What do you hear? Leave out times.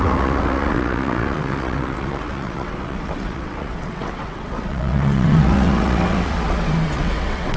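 A motor vehicle's engine running close by.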